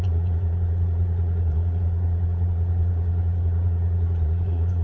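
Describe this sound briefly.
A steady low machine hum with faint steady overtones, and a few faint clicks and two brief soft hisses in the latter half.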